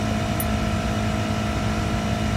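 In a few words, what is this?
motor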